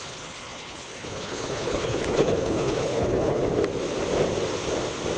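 Heavy storm surf breaking and washing over shoreline rocks, with wind buffeting the microphone. The rush of water swells up about a second in and stays loud.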